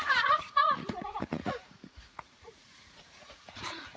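A child's high-pitched wordless cry in the first second, followed by a short run of quick crunching footsteps in snow.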